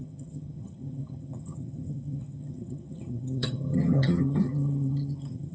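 Close-miked chewing and mouth sounds of someone eating soft baked cheesy pasta, with small wet clicks. A short murmur of voice about three and a half seconds in is the loudest moment.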